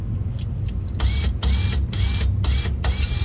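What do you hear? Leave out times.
A 3,500 lb electric winch on a trailer-mounted truck crane being jogged: its motor whines in short on-off bursts.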